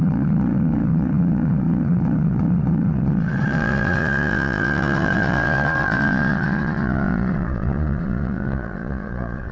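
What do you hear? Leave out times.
Motorcycle engines running and pulling away on gravel.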